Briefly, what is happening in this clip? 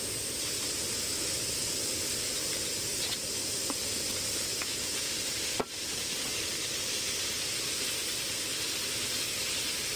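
Lamb slices with bean sprouts and onions sizzling steadily on a cast-iron jingisukan grill pan over a gas stove.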